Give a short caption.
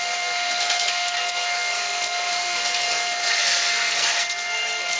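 Woodworking power tools, a miter saw and a jointer-planer, running and cutting pine boards: a steady motor whine with the rasp of wood being cut.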